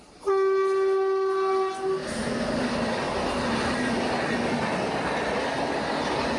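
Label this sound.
passenger train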